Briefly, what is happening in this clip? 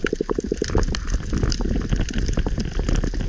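Underwater ambience picked up by a camera below the surface on a coral reef: a low rushing and sloshing of water with a dense, constant crackle of short clicks.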